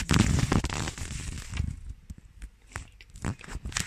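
Handling noise of a phone being held and moved: fingers rubbing and knocking on the body near the microphone, giving a crackling, rustling noise for about two seconds, then quieter with a few scattered clicks.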